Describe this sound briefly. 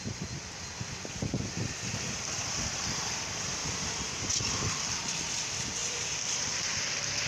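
Storm noise: a steady rush of rain and wind, with gusts buffeting the microphone as low irregular thumps.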